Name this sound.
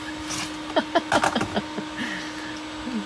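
tools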